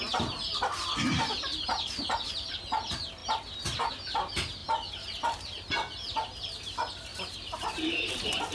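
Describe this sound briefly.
Birds chirping densely and continuously in high, quick notes.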